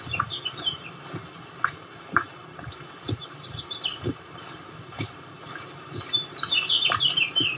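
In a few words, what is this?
footsteps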